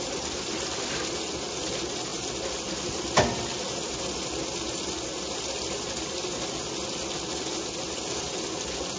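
Water pouring steadily from the fill spout into the tub of a 1960 AMC Kelvinator W70M top-loading washer as it fills for the wash. A single sharp click about three and a half seconds in.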